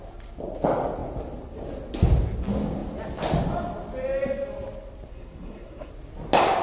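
Sharp knocks and heavy thuds of a cricket ball in an indoor net, struck by the bat and hitting the turf and netting, echoing in a large hall. A heavy low thud comes a little after two seconds, and the sharpest, loudest crack comes late.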